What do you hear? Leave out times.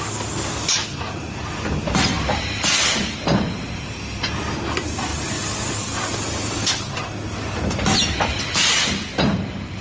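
LX76UN 2-in-1 IM thermoforming machine and its robot stacker running through their forming cycle.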